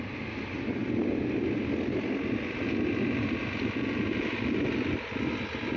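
Deutz-Fahr tractor's diesel engine running steadily under load as it pulls a rotavator through tilled soil, growing gradually louder.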